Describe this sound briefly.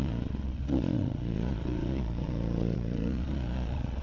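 Dirt bike engine running under way on a rough trail, the revs rising and falling again and again as the throttle is worked through the ride.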